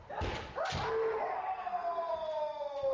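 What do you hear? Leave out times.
Kendo practice: long, drawn-out kiai shouts from several fencers, overlapping and sliding down in pitch. They are punctuated by sharp cracks and thuds of bamboo shinai striking armour and stamping footwork on the wooden floor.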